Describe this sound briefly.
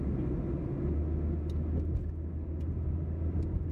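Car on the move: a steady low rumble of engine and road noise.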